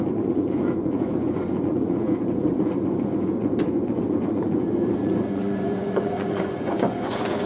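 Dometic WMD1050 compact front-loading washing machine in its wash cycle: the motor hums steadily as the drum tumbles a small load of wet laundry. About five seconds in, the hum settles into a steadier tone. There is a sharp click about three and a half seconds in and a few clicks and knocks near the end.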